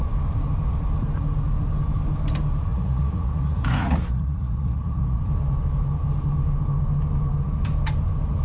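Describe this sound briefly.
The van's engine idles with a steady low rumble.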